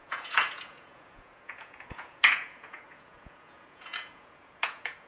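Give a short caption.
Dishes being handled on a kitchen counter: a baking tray pushed aside and a glass bowl with a steel spoon in it moved into place, giving a string of scattered clinks and knocks.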